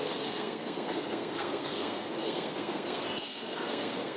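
Milking parlour machinery running steadily, with a string of short high chirps and, about three and a half seconds in, a single sharp click followed by a brief high hiss.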